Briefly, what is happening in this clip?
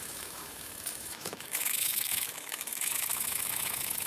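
Duct tape being peeled and ripped off the cured epoxy and carbon wrap on a bicycle frame.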